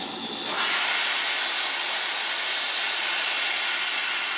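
Steam locomotive, the BR Standard 2-6-4T tank engine, letting off steam at a standstill: a loud, steady hiss that starts about half a second in.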